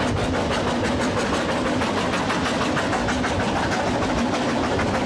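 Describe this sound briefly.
Narrow-gauge steam train running, heard from an open carriage window.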